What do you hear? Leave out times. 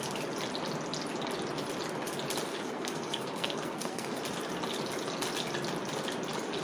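Hot cooking oil sizzling steadily with an even hiss, the sound of chicken pieces deep-frying.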